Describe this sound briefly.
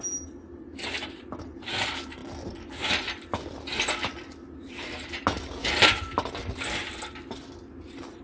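Metal parts and tools clanking and rattling during work to get a car engine out.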